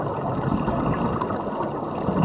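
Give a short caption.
Underwater ambience from a diving camera.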